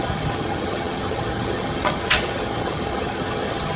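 Snooker cue tip striking the cue ball, then about a quarter second later the cue ball clicking sharply into a red, against a faint, hushed arena background.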